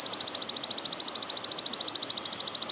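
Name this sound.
grasshopper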